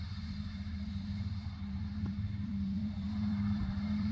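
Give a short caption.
Diesel engine of a Krone BiG M 450 self-propelled mower running steadily under load while mowing green rye.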